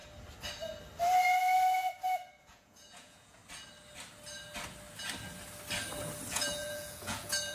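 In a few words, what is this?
steam locomotive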